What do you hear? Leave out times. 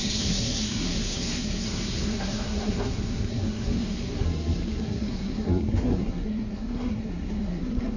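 ER2R electric multiple unit running alongside a platform, wheels rumbling with high-pitched squeals. After a sudden cut, a steady low hum of the standing train's machinery is heard from inside the car.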